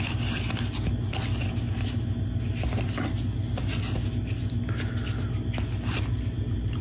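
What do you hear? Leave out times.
Baseball cards being handled and flipped through: scattered soft clicks and rustles of card stock.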